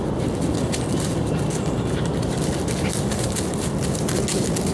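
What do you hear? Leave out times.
A poodle rooting through dry leaf litter on the forest floor: leaves rustle and crackle in many short, irregular clicks over a steady low hiss.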